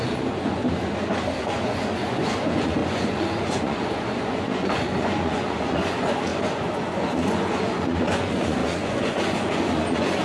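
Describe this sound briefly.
Tanzania Railways passenger train pulling out of the station: a steady rumble with the wheels clicking and clattering over the rail joints.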